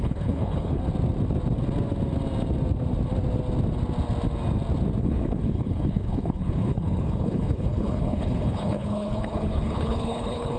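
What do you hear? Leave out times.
2011 Suzuki GSX-R750's inline-four engine running hard around a racetrack.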